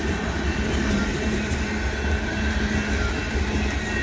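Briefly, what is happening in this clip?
Freight train boxcars rolling past at a grade crossing: steady, continuous noise of steel wheels on the rails, loud and unbroken.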